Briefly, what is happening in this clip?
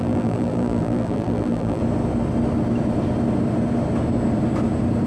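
Steady mechanical drone of commercial kitchen equipment, with a low hum that holds unchanged throughout.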